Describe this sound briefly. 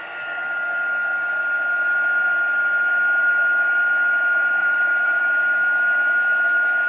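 Handheld craft heat gun running steadily, a high whine over a rush of air, drying water-dampened journal paper.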